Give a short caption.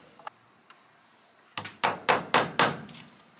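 Hammer striking wood in quick runs of blows.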